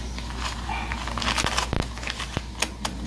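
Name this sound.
plastic wrapper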